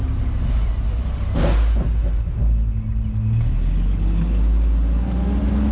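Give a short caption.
Front-load garbage truck's diesel engine running loud and low, its pitch rising and falling as it revs.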